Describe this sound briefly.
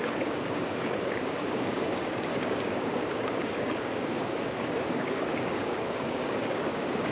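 Fast-flowing river rushing over rocks: a steady, even rush of water with no breaks.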